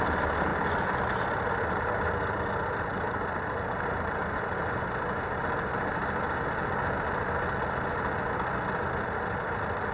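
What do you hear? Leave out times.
Polaris Sportsman 570 ATV's single-cylinder engine running steadily while riding along a gravel road, with the rumble of tyres on the gravel mixed in.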